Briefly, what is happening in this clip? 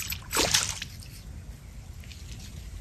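A hooked snakehead fish thrashing at the water's surface as it is landed: several short splashes.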